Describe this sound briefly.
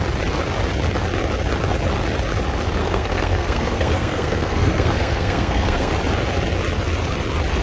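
Rain falling steadily, an even hiss that holds at one level throughout.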